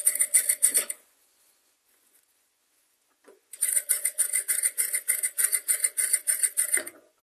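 Electric sewing machine stitching through layered tulle in two runs: a short burst of about a second near the start, then a longer steady run of about three seconds from about three and a half seconds in.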